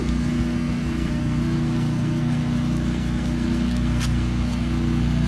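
Steady low mechanical hum, like a motor or engine running, with a couple of faint clicks.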